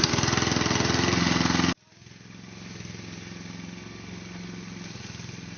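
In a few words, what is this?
garden hose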